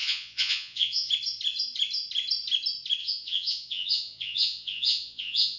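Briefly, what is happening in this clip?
Long-tailed shrike (cendet) singing vigorously.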